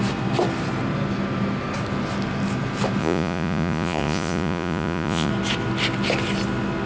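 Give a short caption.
A knife and hands working a napa cabbage roll on a plastic cutting board: scattered light taps and knocks.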